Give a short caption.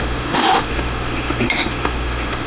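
A person slurping glass noodles from a bowl of taipien soup.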